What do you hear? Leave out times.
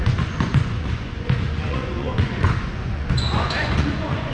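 Echoing gym ambience: many players' voices talking and calling at once across a large hall, with a ball bouncing and being struck on the hardwood now and then, and a few short high squeaks.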